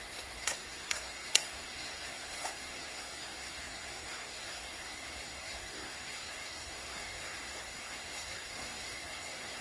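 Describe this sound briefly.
Meat stir-frying in a steel wok, a steady sizzle throughout.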